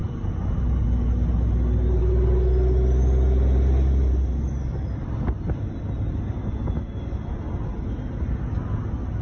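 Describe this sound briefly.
Emissions-deleted, tuned Cummins ISX inline-six diesel of a Peterbilt 388, heard from the cab pulling under load in four long swells with lighter spells between. A high whistle rises and falls with three of the pulls.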